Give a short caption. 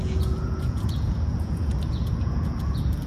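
Outdoor ambience.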